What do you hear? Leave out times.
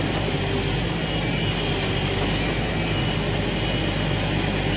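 Diesel engine of a log truck running steadily under load, powering the hydraulic knuckleboom loader as it unloads logs.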